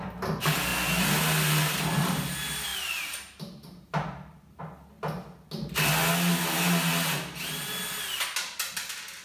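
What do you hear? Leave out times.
Cordless drill-driver running in reverse to back the hinge screws out of a wooden cupboard door.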